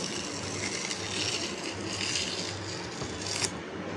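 Masking tape being peeled off the edge of watercolour paper: a faint tearing scrape, with a sharp click near the start and another near the end, over a low steady hum.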